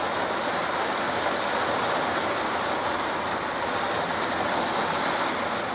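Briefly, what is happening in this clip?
Steady rain falling, an even, continuous hiss with no change in level.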